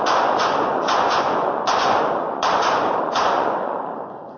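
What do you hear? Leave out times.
Rapid pistol fire from two shooters, a Glock 19 in 9mm and a .45 ACP pistol, about a dozen shots in quick succession, each ringing with echo off the concrete walls of an indoor range.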